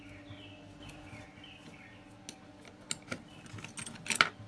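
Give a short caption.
Small metal parts of a Life Card .22 WMR toy replica gun clicking and clinking as its spring-loaded mechanism and frame are fitted together by hand, with a few sharper clicks standing out from the light handling noise.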